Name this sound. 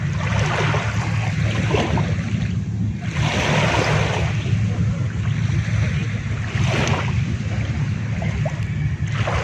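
ocean waves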